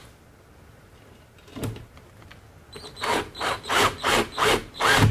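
Cordless drill/driver driving a self-piercing screw through the recessed can's sheet-metal brace: one short burst, then a run of about six short bursts, two or three a second, near the end.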